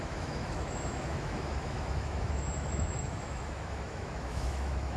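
Steady low rumble of an MTR Kwun Tong line Q-Train coming into the platform, with a faint thin high squeal about two and a half seconds in.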